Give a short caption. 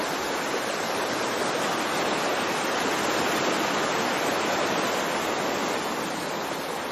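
Ocean surf.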